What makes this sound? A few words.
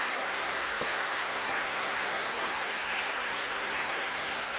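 audience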